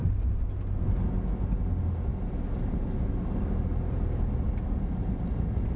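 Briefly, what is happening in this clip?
Toyota car driving on the road, heard from inside the cabin: a steady low engine and road drone.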